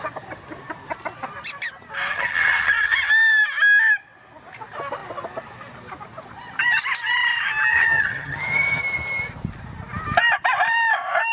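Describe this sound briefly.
Gamefowl roosters crowing again and again, with chickens clucking between the crows.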